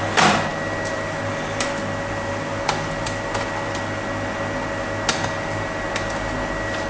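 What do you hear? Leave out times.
Scattered sharp plastic clicks and knocks from a small screwdriver and hands working at a laptop's plastic base while freeing its DVD drive.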